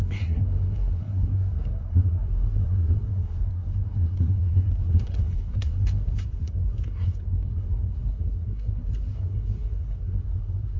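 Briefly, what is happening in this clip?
Car driving, heard from inside the cabin: a steady low rumble of road and engine noise, with scattered small clicks and knocks along the way.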